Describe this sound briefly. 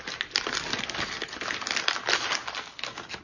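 Plastic snack bag of toasted corn nuts crinkling and crackling as it is handled and opened.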